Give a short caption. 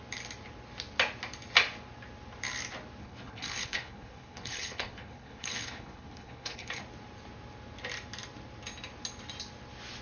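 Ratchet wrench clicking as the wheelchair's brake mounting bolt is tightened. It starts as a few scattered clicks.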